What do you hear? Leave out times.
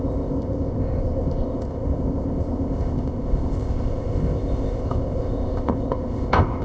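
Steady low machine hum, with a few short, light clicks and handling noise as the motor's cable connectors are pulled apart by hand.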